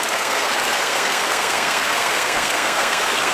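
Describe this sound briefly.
Steady rush of running water, an even noise with no rhythm.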